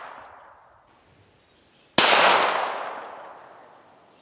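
Shot from a .22 LR Ruger Mark II Target pistol: the echo of one report fades out over the first second, then a second sharp crack about two seconds in rings out in a long echo that dies away over about two seconds.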